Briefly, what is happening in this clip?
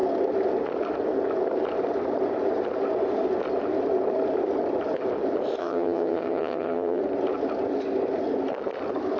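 Steady, muffled rush of wind and tyre noise picked up by a camera on a moving bicycle.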